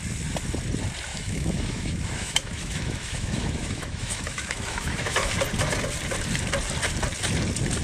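Mountain bike riding down a rough dirt downhill trail: tyres rolling over dirt and ruts with a constant low rumble and scattered clicks and rattles from the bike.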